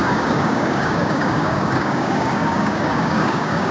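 Steady funfair din: the Orbiter ride's machinery running, with faint voices mixed in.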